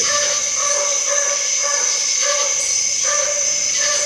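Walker hound baying on a running deer's track, a steady string of short bawls about two a second. Insects chirr steadily underneath.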